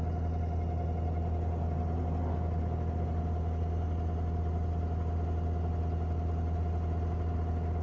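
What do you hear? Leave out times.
Inboard diesel engine of a wooden abra water taxi running steadily under way, a deep, unchanging hum.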